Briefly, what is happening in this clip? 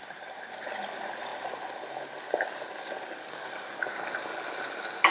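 Thick tomato sauce poured faintly from a glass bowl into a stainless steel saucepan.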